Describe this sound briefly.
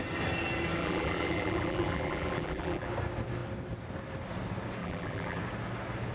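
Two DRS Class 66 diesel locomotives, EMD two-stroke V12 engines working hard, hauling nuclear flask wagons through a station at speed, with the wheels clicking and rumbling over the rails.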